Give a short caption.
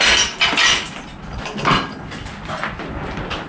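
Irregular clinks and knocks of metal tools and parts being handled and set down during an engine teardown.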